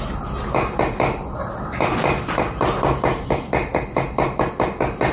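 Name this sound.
knife chopping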